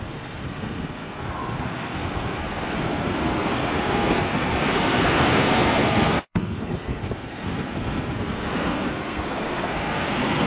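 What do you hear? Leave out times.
Small surf breaking and washing, with wind buffeting the microphone.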